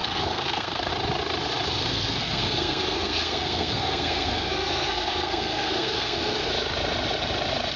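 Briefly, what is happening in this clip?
Eurocopter EC135 helicopter coming in to land.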